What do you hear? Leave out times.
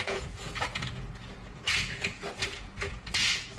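Plastic under-cupboard strip light being pushed up and clipped into its mounting brackets: a series of separate sharp clicks and knocks with handling rustle between them.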